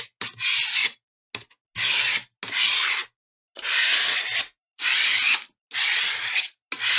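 A ruler rubbed in repeated sweeping strokes across a cover sheet of paper laid over freshly glued rice paper, pressing out air bubbles and flattening it onto the drawing paper beneath. It is a papery scraping, about eight strokes of under a second each with short pauses between.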